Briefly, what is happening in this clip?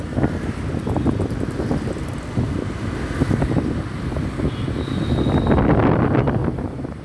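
Wind buffeting the microphone of a moving motorcycle, mixed with the rumble of engines and city road traffic.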